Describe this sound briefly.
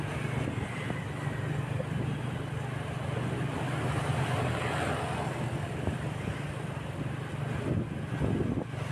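Road traffic heard from a moving vehicle: a steady low engine hum with road noise, and motorbikes passing.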